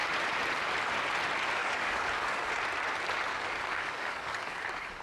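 Audience applauding, the clapping fading away steadily toward the end.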